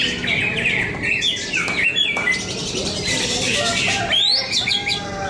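Several caged green leafbirds (cucak ijo) singing at once in competition, a dense, unbroken jumble of quick chirps and whistled up-and-down notes over a low background murmur.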